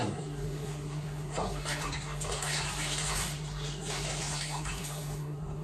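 A couple of light knocks as items are set back onto refrigerator shelves, over a steady hum and hiss.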